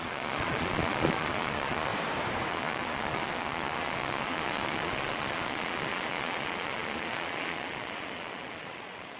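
Ocean surf washing onto a sandy beach: a steady wash of waves, with some low rumble from wind on the microphone. It fades in at the start and fades out near the end.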